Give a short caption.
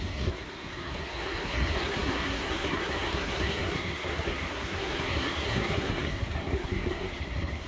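Water jetting from a dam's outlet pipe into a rocky channel, a loud, steady rush.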